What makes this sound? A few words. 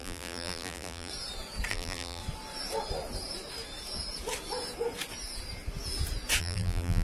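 ambience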